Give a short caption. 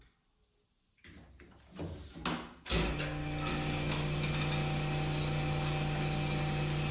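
A few knocks and clicks of the hone head being set into the cylinder.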